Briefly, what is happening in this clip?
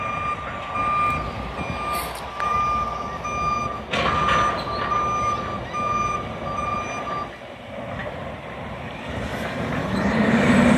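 Garbage truck's reversing alarm beeping over and over.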